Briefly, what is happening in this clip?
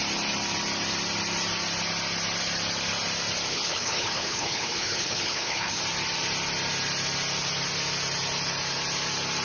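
Heavy-duty SH300-series electric drum floor sander running steadily, its 300 mm abrasive drum grinding the old finish off a wooden plank floor. A dense, even sanding hiss sits over the steady hum of the motor.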